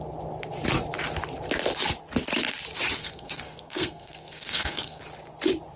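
Glossy slime being stretched, pulled and pressed by hand, giving irregular sticky pops and crackles. They start about half a second in and come thickest in the middle.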